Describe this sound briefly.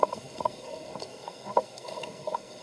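Irregular soft clicks and knocks heard underwater through a camera's waterproof housing, a few coming in quick clusters, over a faint steady hiss.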